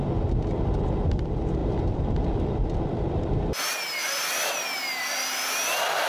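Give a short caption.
Jet airliner engines and cabin noise heard from a seat by the wing during the takeoff and climb-out. The sound is cut together from several segments and changes abruptly each time.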